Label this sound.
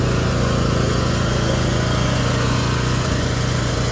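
lawn tractor engine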